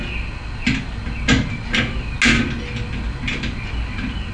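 Hand ratchet on a long socket extension clicking in short, irregular bursts as it is swung back and forth, backing out an 8 mm screw on a small engine.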